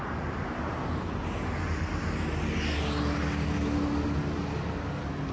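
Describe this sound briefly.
Road traffic: several cars pass one after another on a city street, each a slow swell of tyre and engine noise over a steady low rumble.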